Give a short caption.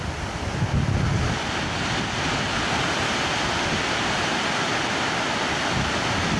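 Waterfall.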